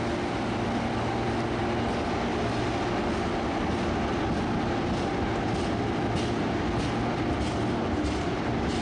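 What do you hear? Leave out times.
Class 92 electric locomotive 92001 passing with a train of empty steel-carrier wagons.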